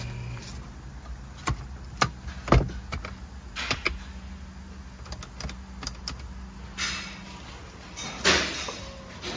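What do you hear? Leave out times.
Inside a 2019 Ford Explorer's cabin.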